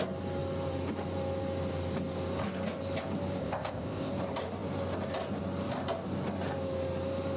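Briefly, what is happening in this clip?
Huina 1594 RC excavator's electric motors and gearboxes running with a steady whine and hum, with scattered clicks and scrapes as it works in sand.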